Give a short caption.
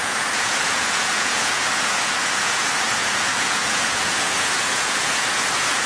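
Heavy rain in a steady, unbroken downpour: a loud, even hiss of rain beating down.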